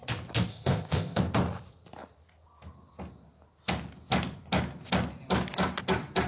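A hammer driving nails into plywood wall sheeting on a timber frame: two runs of quick blows, about four a second, with a short pause between them.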